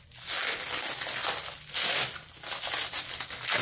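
Black plastic wrapping crinkling and rustling as hands pull it off an object, in several irregular bursts, the loudest near the end.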